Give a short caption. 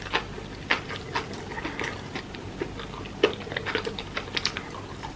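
Close-miked chewing and crunching of crispy fried chicken and French fries, a run of short, sharp crunches with wet mouth sounds between them.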